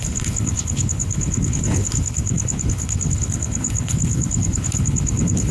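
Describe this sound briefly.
Night insects trilling steadily: a fast, high-pitched pulsing chorus, faint.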